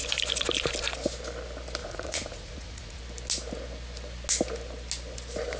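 Fingers picking at the plastic shrink seal on a hot sauce bottle's cap. There is a faint crinkle at first, then a few sharp plastic clicks about a second apart.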